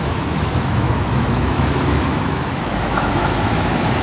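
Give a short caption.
Road traffic noise.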